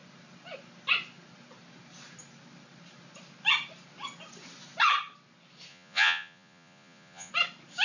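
Pembroke Welsh Corgi puppy, twelve weeks old, giving about ten short barks and yips in irregular spurts while play-attacking, the loudest two about four and a half and five and a half seconds in.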